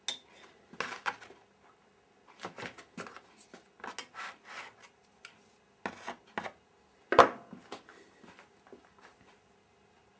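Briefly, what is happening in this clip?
Steel long-nose pliers handling a steel part in a plastic tub of cold-bluing bath: irregular metal clinks, scrapes and rubs.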